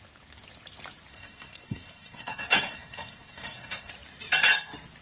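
Chicken wings deep-frying in hot oil in a wok on high heat, a steady sizzle with sharp crackling pops about two and a half seconds in and again near the end. This is the final high-heat stage of frying that drives the oil out of the chicken.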